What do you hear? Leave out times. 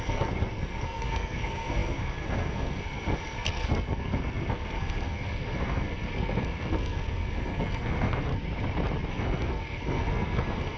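Steady rumble from inside a moving vehicle, with a constant hum and frequent small rattles and clicks.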